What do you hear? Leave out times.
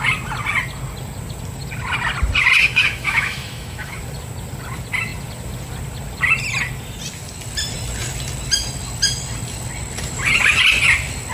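Parrots calling: short squawks and chirps at irregular intervals.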